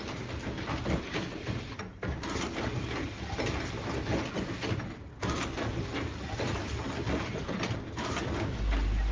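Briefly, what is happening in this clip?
YH009a automatic plug insert crimping machine running: a continuous mechanical clatter of rapid clicks.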